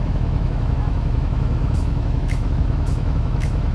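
Motorcycle engines idling at a standstill as a steady low rumble, the Suzuki GSX-R750's inline-four loudest. From about halfway through, a light ticking comes in at roughly two a second.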